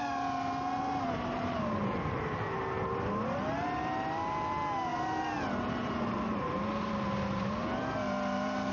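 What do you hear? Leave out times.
FPV quadcopter's brushless motors and propellers whining, the pitch rising and falling with the throttle.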